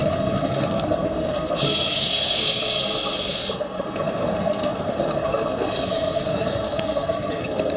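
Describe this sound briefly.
Scuba diver breathing through a regulator underwater.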